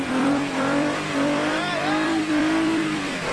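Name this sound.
jeep engine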